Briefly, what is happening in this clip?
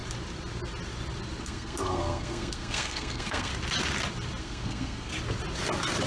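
Knocks, clicks and rattles of accessories and packaging being handled during an unboxing, at irregular moments.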